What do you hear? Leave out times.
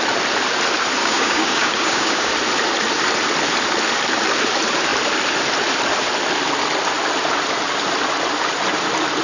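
Shallow rocky stream rushing and splashing over stones in a steady wash of water noise.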